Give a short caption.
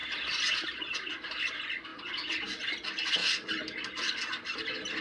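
A flock of budgerigars chattering all at once: a steady stream of overlapping squawks, chirps and warbles.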